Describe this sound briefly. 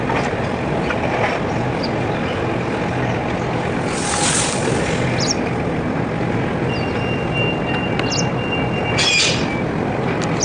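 Steady low harbour background noise.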